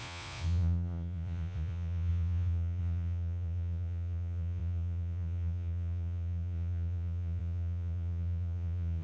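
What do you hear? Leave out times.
Three Ferrari engines in turn.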